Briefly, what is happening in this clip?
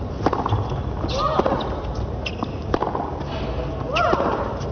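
Tennis rallies.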